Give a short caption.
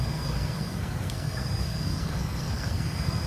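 Outdoor rural ambience.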